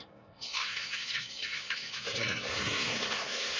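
Clams sizzling on a hot grill. The sizzle starts suddenly about half a second in and then holds steady.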